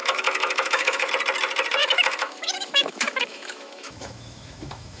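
Semi-truck's Detroit Diesel engine running, heard as a fast, even mechanical clatter. It turns uneven with a sharp click about two and a half seconds in, then drops away to a faint background about three and a half seconds in.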